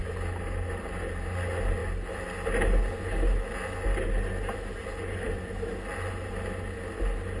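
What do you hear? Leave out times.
Motorboat engine running steadily as an inflatable-tubed boat travels through choppy water, with wind buffeting the microphone and the hull thumping on the waves now and then.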